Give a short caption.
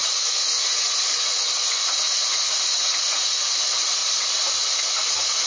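Large vertical band saw cutting lengthwise through a thick wood slab as it is fed through the blade: a loud, steady hiss.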